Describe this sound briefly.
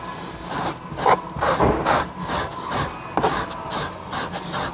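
Pumice stone scrubbed back and forth over car seat carpet, a quick, uneven run of short scraping strokes as it rakes embedded dog hair out of the fibres.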